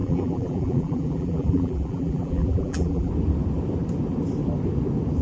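Steady low rumble of jet engines and rushing air heard inside the cabin of an Airbus A320-family airliner climbing after takeoff. A single sharp click sounds about halfway through.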